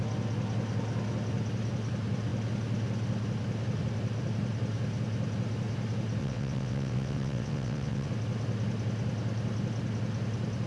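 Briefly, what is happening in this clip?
Truck engine idling steadily at a constant low pitch, with no change in speed.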